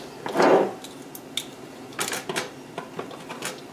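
Instant Pot electric pressure cooker lid being set on and twisted closed: a short scrape of the lid on the rim, then several light plastic clicks as it is seated and locked for sealing.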